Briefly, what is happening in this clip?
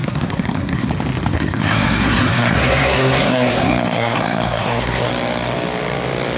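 Dragster engine idling steadily.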